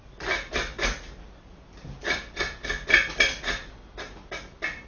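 A kitchen knife scraping and cutting the skin off a large taro corm in short, quick strokes, about three a second, with a brief pause about one and a half seconds in.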